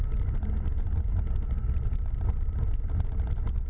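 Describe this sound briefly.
ATV engine running steadily as it rides along a rough track, a constant low rumble with no marked revving.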